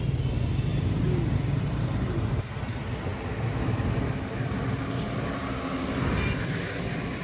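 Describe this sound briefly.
Road traffic heard from a moving car: a steady low rumble of engines and tyres, passing a large coach bus.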